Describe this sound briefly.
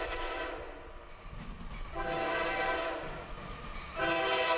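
Norfolk Southern GE AC44C6M locomotive's air horn sounding for a grade crossing: a long blast, a short one and a long one.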